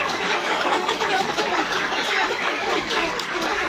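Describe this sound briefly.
A large flock of hungry domestic hens clucking and calling all at once in a steady, overlapping clamour as they wait at the feed trough to be fed.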